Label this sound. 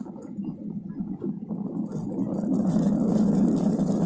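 airplane engine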